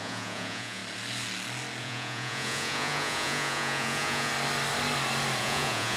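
Supercharged engine of a two-wheel-drive pulling vehicle running hard under load as it drags a weight-transfer sled. It gets louder about three seconds in.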